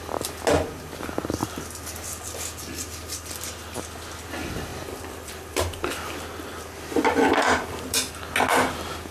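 Kitchen handling sounds on a work counter: a sharp knock about half a second in, then after a quiet stretch a short run of clattering and two more knocks of dishes and utensils.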